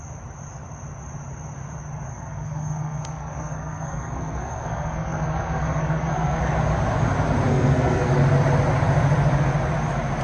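Rumble of a passing motor vehicle, growing slowly louder to a peak about seven and a half seconds in, then easing off a little.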